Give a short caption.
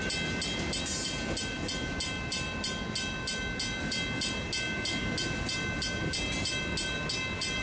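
Diesel freight train passing through a grade crossing.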